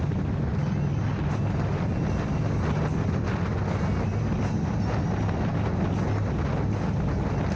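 Harley-Davidson V-twin motorcycle running steadily at highway cruising speed in a road tunnel, a loud constant low rumble, with wind buffeting the microphone.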